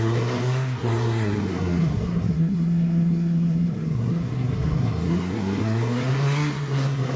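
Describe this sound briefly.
Pickup truck's engine revving hard during a burnout, its pitch rising and falling a couple of times.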